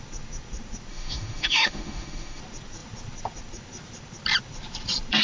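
Barn owls in a nest box giving a few short calls: one sliding down in pitch about two seconds in, a couple more around the fourth and fifth seconds, and the loudest, a short harsh one, near the end.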